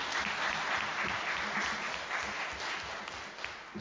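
Audience applauding after a talk, a dense patter of clapping that thins and fades away near the end.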